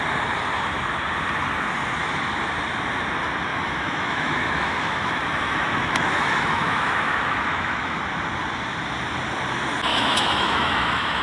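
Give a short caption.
Steady road traffic: cars driving past on a busy multi-lane road, a continuous rush of tyres and engines.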